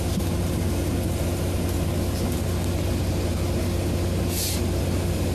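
Diesel engine of a Wright Gemini 2 double-decker bus (Volvo B9TL) running steadily, heard from inside the lower deck. About four and a half seconds in there is a short hiss of compressed air.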